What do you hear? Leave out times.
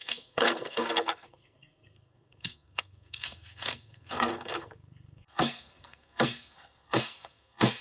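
Machete chopping and splitting green bamboo.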